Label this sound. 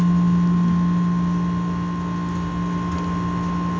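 air conditioner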